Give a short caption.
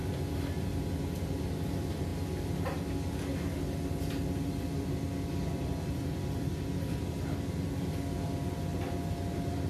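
Steady low drone of a fishing boat's engine running, with a few steady tones in it. Scattered light knocks from a blade cutting into a tuna on the deck.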